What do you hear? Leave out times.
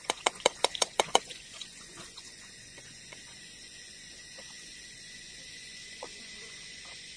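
Steady high-pitched chorus of forest insects.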